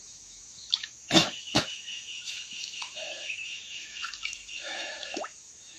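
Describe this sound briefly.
Water splashing and sloshing in a small pool as a man ducks under the surface between logs.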